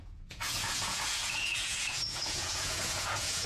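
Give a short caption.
Handheld power grinder relieving the bottom edges of a 2JZ block's cylinder walls to clear the connecting rods of a stroker kit.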